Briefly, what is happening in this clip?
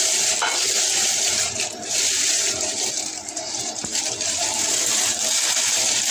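Thin plastic food-handling gloves crinkling and rustling as hands pick up and handle a baked biscuit.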